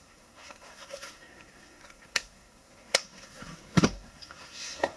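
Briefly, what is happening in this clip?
Handling noise from reassembling the plastic case of a Texas Instruments Datamath II calculator: scattered clicks, taps and knocks of plastic parts and small tools being picked up and set down, at irregular intervals.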